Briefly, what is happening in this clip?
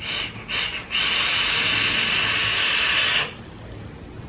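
Drag on a vape through a freshly dripped dripper atomizer: two brief sounds.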